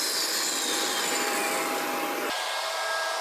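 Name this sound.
CNC machine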